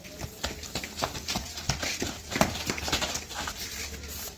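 Quick running footsteps on a packed dirt lane, flip-flops slapping, in an irregular patter of footfalls. A brief rushing scrape comes near the end.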